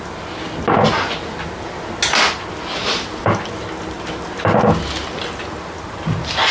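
Hands putting together a köfte sandwich on a serving plate: about half a dozen short, irregular knocks and rustles as grilled tomato slices go on and the toasted bread is closed and pressed down against the plate.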